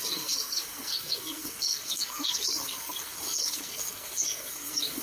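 Birds chirping: many short high calls in quick, overlapping runs, with scattered lower short notes beneath them.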